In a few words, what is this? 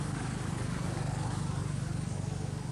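vehicle engine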